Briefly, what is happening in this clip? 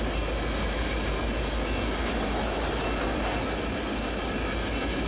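Freight train of loaded coil cars rolling past: a continuous rumble of wheels on rail with a faint high wheel squeal.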